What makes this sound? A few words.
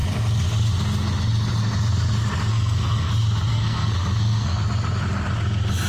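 diesel locomotive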